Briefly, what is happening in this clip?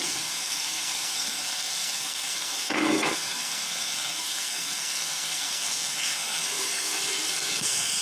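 Beef liver strips and sliced onion sizzling steadily in hot oil in a metal frying pan.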